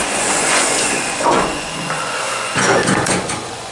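Elevator cab doors sliding shut with a soft whoosh, then a sharp clunk about three seconds in with a couple of lighter clicks after it.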